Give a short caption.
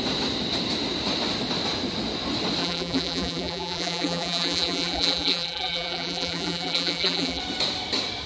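JR West electric commuter train running into a station platform.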